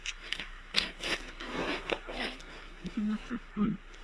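Close rustling and scattered crunches of people shifting about on stony gravel ground and moving their clothing, with a short low murmur of a voice about three seconds in.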